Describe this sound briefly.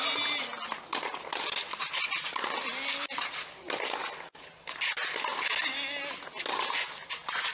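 People talking throughout, no words clear enough to make out, over a low steady hum.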